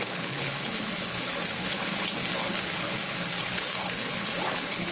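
Lamb slices and vegetables sizzling on a hot ridged Hokkaido-style (jingisukan) grill pan: a steady frying hiss with a few sharp pops scattered through it.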